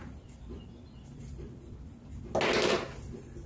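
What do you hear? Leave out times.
A tobacco pipe being lit with a lighter.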